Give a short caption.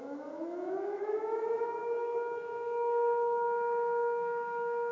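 Sentry 3V8-H electromechanical outdoor warning siren sounding its daily noon test.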